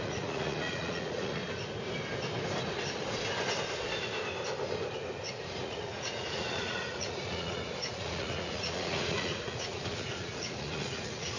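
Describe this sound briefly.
Double-stack intermodal freight train's well cars rolling past close by: a steady rumble of steel wheels on rail, with repeated high, wavering wheel squeal and regular clicks from the wheels passing over rail joints.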